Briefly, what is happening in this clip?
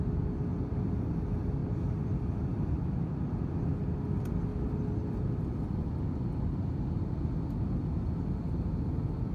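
Cabin noise inside an Airbus A321 airliner descending to land.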